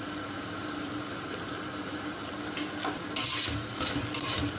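Tomato-onion masala sizzling in a stainless steel pot as it sautés down, with a steady low hum underneath. From about three seconds in, a metal spoon stirs it, scraping and clicking against the pot.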